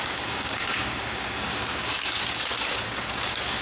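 Sheets of lined notebook paper rustling and crinkling as they are handled, with a short rustle about half a second in and a longer run of rustling around two to three seconds in, over a steady background hiss and hum.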